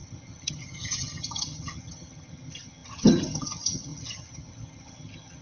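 Half an orange squeezed by hand over a glass jar: faint squishing of the fruit and juice dripping into the jar, with one louder short thump about three seconds in.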